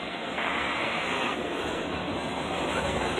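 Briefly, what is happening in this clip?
Intermodal freight train cars rolling past close by, steel wheels clattering over the rail joints. The clickety-clack swells each time a set of wheels goes by.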